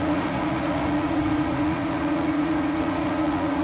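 Steady hum of a machine-shop floor with CNC machining centres running: a constant mid-pitched drone over an even hiss.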